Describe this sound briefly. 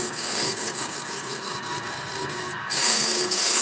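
Lathe turning tool scraping a spinning wooden vase, a rough hissing scrape that breaks off briefly several times as the tool is lifted. Underneath runs the lathe motor's steady whine.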